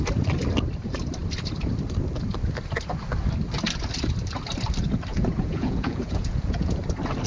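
Wind buffeting the microphone in a steady, loud low rumble, with scattered light clicks and knocks.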